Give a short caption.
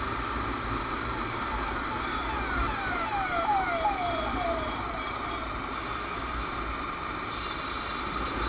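Onboard sound of a Honda CBR250R's single-cylinder engine running at road speed, mixed with wind rush and passing traffic.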